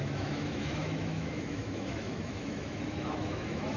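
Steady machinery drone of a food-processing hall, with its conveyor lines running: an even noise over a low hum.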